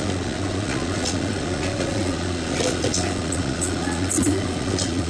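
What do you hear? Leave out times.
Wooden spatula scraping and tapping against a stainless-steel mesh strainer and pot as fish and soup solids are pressed through, a dozen or so short sharp knocks spread irregularly over a steady low mechanical hum.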